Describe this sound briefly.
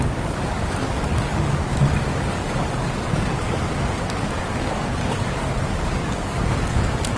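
Steady rain falling: an even hiss with occasional sharp ticks.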